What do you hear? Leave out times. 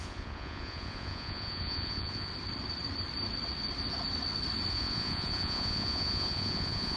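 Class 66 diesel locomotive approaching with a train of hopper wagons, its two-stroke EMD V12 engine rumbling low and growing steadily louder.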